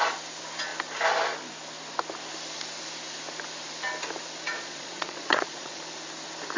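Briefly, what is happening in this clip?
Mushrooms sizzling in butter in a cast iron skillet, stirred with a spatula.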